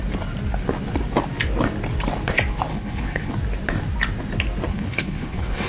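Close-up eating of spicy instant ramen noodles: chewing with wet clicking mouth sounds, then a slurp as a chopstick-load of noodles goes into the mouth near the end.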